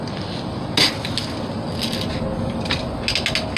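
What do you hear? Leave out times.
BB gun being shot.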